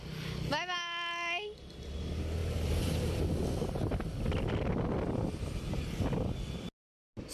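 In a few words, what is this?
car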